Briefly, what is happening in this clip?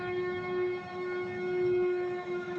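A long, loud siren-like wail.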